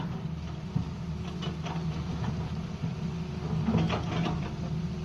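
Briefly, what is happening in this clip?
Tata Hitachi Zaxis crawler excavator's diesel engine running steadily as it digs.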